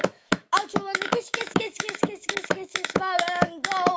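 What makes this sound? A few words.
pencil tapping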